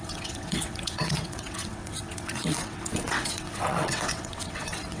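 A fork stirring chopped potato and onion into beaten eggs in a ceramic bowl, mixing potato-omelette batter. It goes with soft wet stirring and a few scattered light clinks of the fork against the bowl.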